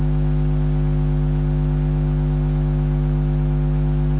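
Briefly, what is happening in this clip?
Steady electrical mains hum: a low buzz made of several constant tones that never changes, with no other sound over it.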